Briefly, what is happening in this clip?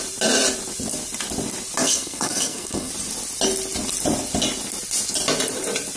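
A steel spoon scraping and clinking against a metal pan in irregular strokes as sliced fresh coconut is stirred and sautéed in hot oil, over a faint sizzle.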